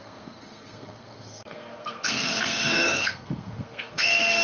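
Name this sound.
drill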